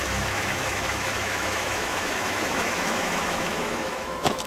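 Steady rushing outdoor noise, with one sharp click about four and a half seconds in.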